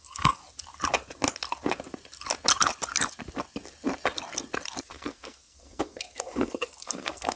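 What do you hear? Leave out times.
Close-miked crunching and chewing of chalk and Uzbek blue clay: a dense run of crisp crunches as pieces are bitten and ground between the teeth, with a few brief lulls.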